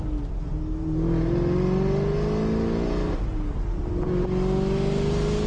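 A 2023 Chevrolet Camaro SS's 6.2-litre V8 with a modified, louder exhaust, accelerating through the gears of its six-speed manual. The engine note climbs, drops at an upshift right at the start, climbs again, and drops at a second upshift about three seconds in before rising once more. It is heard from the driver's seat with the convertible top down.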